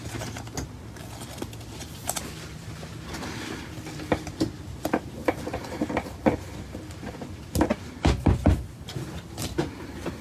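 Basketball trading cards being handled and flipped through, with light clicks and taps as cards slide and are set down on the tabletop. About eight and a half seconds in comes a quick run of three louder knocks.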